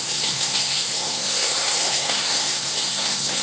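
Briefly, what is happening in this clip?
Sliced bitter gourd (karela) sizzling loudly in hot oil in an iron wok as it fries.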